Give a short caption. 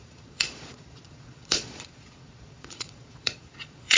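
Snap-on plastic lid of a jelly cup being pried off.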